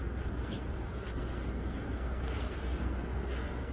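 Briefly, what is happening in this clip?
Inside a car's cabin while driving on a snow-covered road: steady low rumble of engine and tyres.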